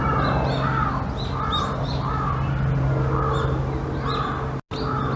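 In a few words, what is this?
birds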